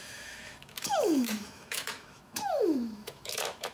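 A child voicing toy blaster shots: two drawn-out falling "piu" sounds about a second and a half apart. Between them come sharp clicks of plastic Lego minifigures and pieces being handled.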